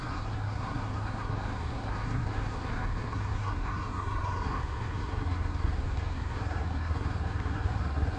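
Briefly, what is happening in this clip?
Kawasaki Ninja 250R's parallel-twin engine running as the bike rides along a street, its pitch rising and falling several times with the throttle and gear changes, over a steady low rumble, as heard from a helmet-mounted camera.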